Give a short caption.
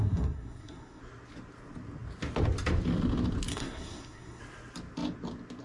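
Hands refitting the flame sensor and its wiring inside a gas furnace's burner compartment: scattered clicks, knocks and rubbing of metal parts and wires.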